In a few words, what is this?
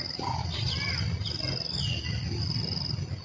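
insect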